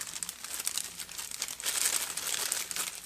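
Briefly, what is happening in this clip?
Plastic Ziploc bag crinkling as it is handled and turned inside out.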